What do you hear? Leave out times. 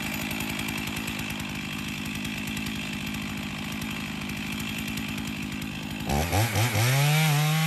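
Stihl chainsaw cutting into a large dead hemlock trunk at full throttle, its engine pitch wavering under load.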